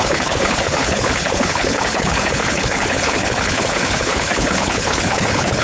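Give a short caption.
Yanmar K6 single-cylinder diesel stationary engine running steadily, with a fast, hard knocking beat.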